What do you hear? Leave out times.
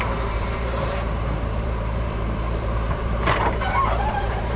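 JCB 3DX backhoe loader's diesel engine running steadily while the backhoe arm digs and dumps soil. There are a few short knocks and clunks.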